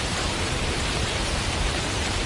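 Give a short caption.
Steady rain falling, an even hiss without change.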